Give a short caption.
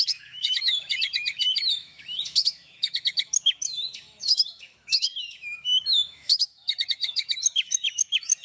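Oriental magpie-robin (kacer) singing loudly in long phrases of fast trills and rapidly repeated high notes, separated by brief pauses.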